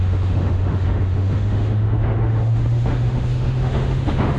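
Rigid inflatable boat running at speed: a steady low engine drone that creeps slightly up in pitch, under wind buffeting the microphone and water rushing past the hull.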